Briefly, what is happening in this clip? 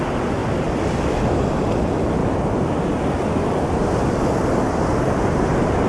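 Ocean surf on a sandy beach: a continuous wash of rolling waves, swelling as a few waves break.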